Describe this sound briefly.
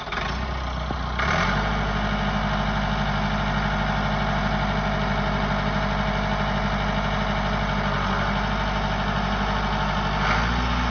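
Massey Ferguson 275 tractor's Perkins four-cylinder diesel engine running steadily as the tractor is driven.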